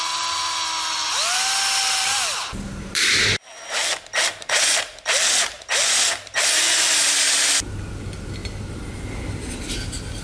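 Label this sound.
cordless drill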